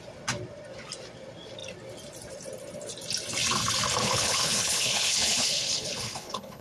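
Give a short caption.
Soap-laden sponge squeezed by hand in a basin of thick suds.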